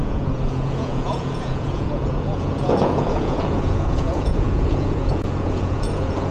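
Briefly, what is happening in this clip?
Komatsu tracked excavator's diesel engine running steadily at a demolition site, a constant low hum with street noise around it.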